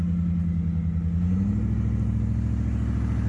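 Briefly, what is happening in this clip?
Ford F-150 pickup's engine working as the truck crawls over rough off-road ground.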